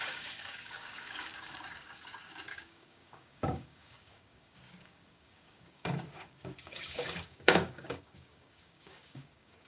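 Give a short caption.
Rice being washed by hand in a metal bowl.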